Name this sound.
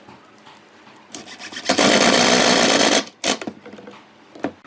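cordless drill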